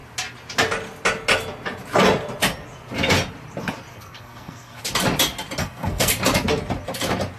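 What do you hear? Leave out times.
A jack being worked under the edge of a zero-turn mower deck, raising the deck to the jack's full height.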